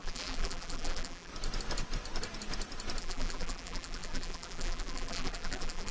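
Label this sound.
computer mouse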